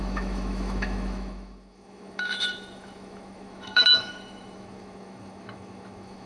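A steady low hum cuts off a little over a second in. Then come two ringing metallic clinks, about a second and a half apart, the second the loudest, as a metal lifting bracket is set against the bottom of a large marine diesel engine's piston rod foot. A few faint ticks follow.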